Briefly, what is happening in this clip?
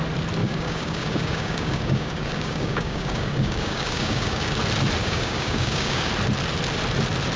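Heavy rain drumming on a car's roof and windshield, heard from inside the car, over a low steady rumble.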